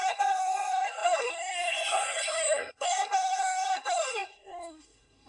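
Rooster crowing twice: a long crow whose final note slowly falls in pitch, then a shorter crow about two and a half seconds in. A few short, low calls follow near the end.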